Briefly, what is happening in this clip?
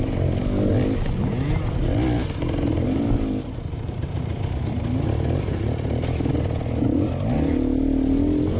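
Dirt bike engine revving up and down over and over under load on a steep, rocky hill climb, with a few sharp knocks.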